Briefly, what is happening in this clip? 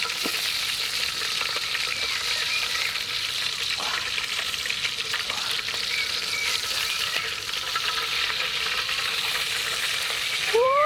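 Pork frying in hot oil with a steady sizzle.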